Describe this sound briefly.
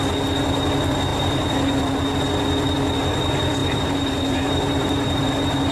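Diesel-electric multiple unit, the Hastings unit 1001, idling at a platform: a steady low engine throb under a constant high whine.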